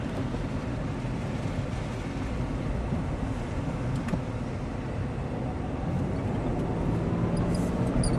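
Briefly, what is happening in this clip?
Engine and tyre noise heard inside a moving car's cabin, steady.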